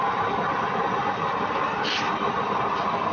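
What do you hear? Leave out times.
Homemade waste-oil stove burning under a pot: a steady rushing hiss from the burner.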